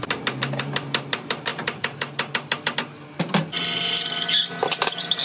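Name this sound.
metal lathe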